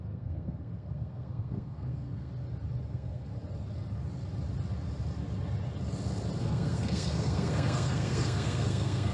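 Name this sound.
train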